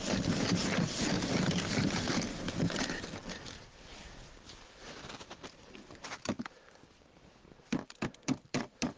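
Snow crunching and clothing rustling as a person in winter gear shifts about and sits down on the ice, followed near the end by a quick run of sharp crunching knocks.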